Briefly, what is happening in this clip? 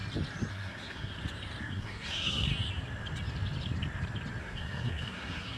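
Wetland bird chorus: many birds chirping with occasional squawks over a steady high background hum, and scattered low thumps.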